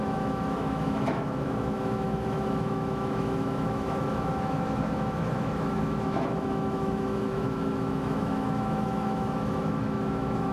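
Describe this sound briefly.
Ferry machinery running with a steady drone of several held tones, heard on the open car deck, while vehicles drive aboard over the loading ramp, with a few sharp clunks.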